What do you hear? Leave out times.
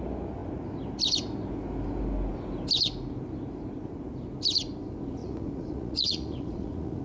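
House sparrow chirping.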